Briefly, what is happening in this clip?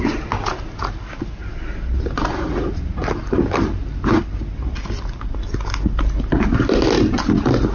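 Paper banknotes and the plastic pouches of a cash-envelope binder being handled.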